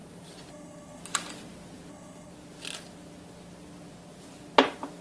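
A few light, sharp clicks of a spoon at a stainless steel saucepan over a faint steady hum, as spoonfuls of sugar are added to milk.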